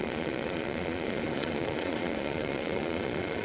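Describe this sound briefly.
Steady rush of wind and road noise from a Buell 1125R motorcycle riding at speed along a winding road, picked up by a camera mounted on the bike.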